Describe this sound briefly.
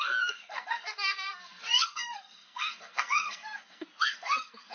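Young child laughing hard in repeated bursts of giggles as a dog nuzzles at her belly.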